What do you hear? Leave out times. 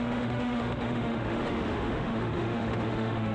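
RC model airplane's motor and propeller heard from on board, loud, over a constant rush of air.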